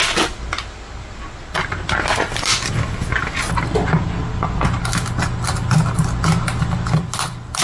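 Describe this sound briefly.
Kitchen scissors snipping through sheets of dried filefish (jwipo): many crisp snips at an uneven pace, over a faint low hum.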